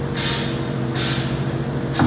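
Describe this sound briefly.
PVC fabric welding machine humming steadily.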